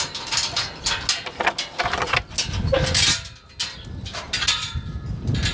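A metal tube farm gate rattling and clanking as it is handled and swung open, a string of irregular metallic knocks and jingles.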